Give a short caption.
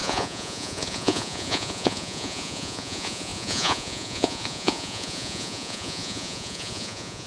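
Sliced shallots frying in hot oil in an iron kadai, sizzling steadily.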